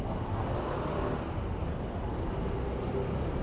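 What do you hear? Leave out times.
Street traffic: motor vehicles running and passing over a steady city background noise, with engine hums rising and fading as vehicles go by.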